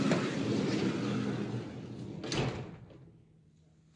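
Mercedes-Benz Sprinter van's sliding side door being opened: it rolls back along its track for about two and a half seconds, then knocks into its open stop.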